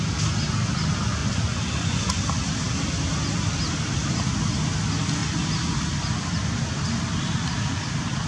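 Steady outdoor background noise: a low rumble with hiss over it, and a few faint ticks.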